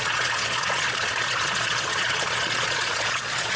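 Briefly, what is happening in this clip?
Water jetting from a pond pump's outlet pipe and splashing onto the pond surface, growing stronger as the pump ramps up to full speed. A low steady hum runs underneath.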